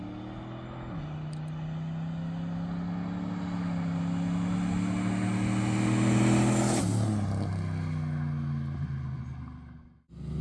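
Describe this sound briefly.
Turbocharged 5.3-litre V8 of a 2007 Chevrolet Avalanche accelerating past.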